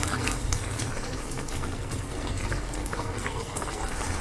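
Thick rajma (kidney bean) gravy boiling in a pan, bubbling steadily with many small irregular pops and plops as it cooks down and thickens.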